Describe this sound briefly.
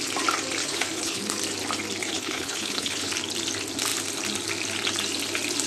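Whole green chillies frying in hot oil in a kadhai: a steady sizzle with scattered pops and crackles.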